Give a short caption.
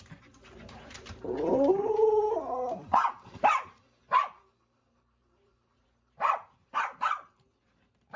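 Small white poodle barking in short, sharp yaps, mostly in quick clusters of two or three with pauses between.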